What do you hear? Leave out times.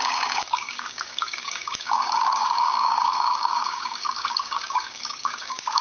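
Thin streams of water from a home-made Kelvin water dropper falling through the collectors into tin cans: a steady running-water splash that changes in tone several times.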